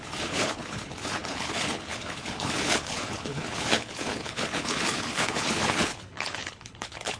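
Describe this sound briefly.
Thin plastic mailer bag and clear plastic packaging crinkling and rustling as they are handled and pulled open.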